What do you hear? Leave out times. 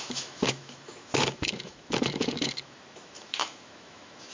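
Camera handling noise as the camera is moved to a new position: a few sharp clicks and knocks.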